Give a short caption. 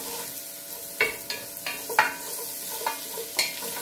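Wooden spoon stirring and scraping chopped onion, garlic and ginger around a stainless steel pot, with irregular knocks of the spoon against the pan, over a steady sizzle of the frying oil: the aromatics being sautéed.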